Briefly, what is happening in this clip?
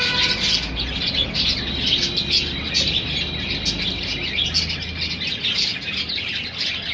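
Many small birds chirping and twittering without a break.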